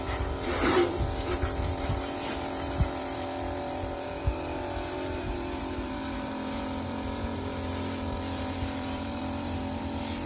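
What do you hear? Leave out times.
Battery-powered knapsack sprayer's electric pump running with a steady whine while it sprays soapy water, with a hiss of spray.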